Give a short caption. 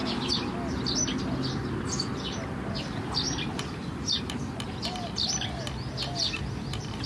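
Birds chirping: many short, high notes, often in quick runs of several, with softer, lower calls beneath.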